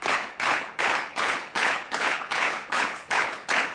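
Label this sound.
applause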